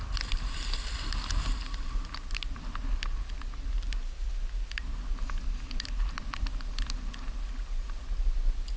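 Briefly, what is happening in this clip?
A hooked carp splashing at the surface as it is played in and drawn into a landing net.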